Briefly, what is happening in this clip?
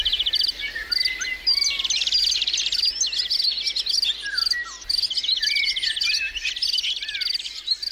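Woodland ambience.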